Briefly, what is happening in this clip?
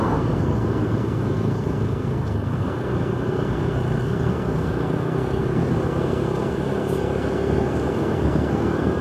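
Yamaha YBR 125's single-cylinder four-stroke engine running steadily under way, heard from the rider's position with wind and road rush.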